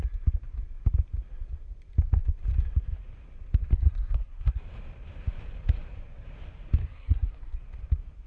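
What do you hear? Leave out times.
Mountain bike descending dry, rocky dirt singletrack, heard through a camera on the rider: a steady rumble of tyres and wind on the microphone.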